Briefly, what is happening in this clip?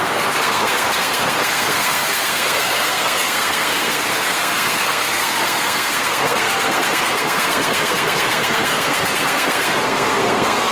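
Modified underbone motorcycle engine held at high revs for a test run, a loud steady mechanical buzz with small rises and dips.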